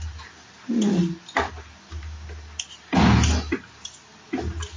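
Small knife clicking and scraping as taro roots (arbi) are peeled by hand, with pieces set down on a steel plate. There are scattered light clicks and a louder thump about three seconds in.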